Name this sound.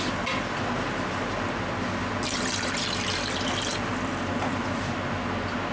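pouring water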